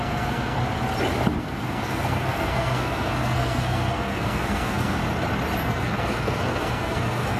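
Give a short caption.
Maxxforce DT diesel of an International 4300 truck running steadily while hydraulics lower and raise its U-MAD truck-mounted attenuator.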